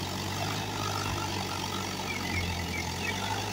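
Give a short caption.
Tractor engine running steadily while tilling a flooded paddy field, heard from across the field as a low hum that shifts slightly in pitch.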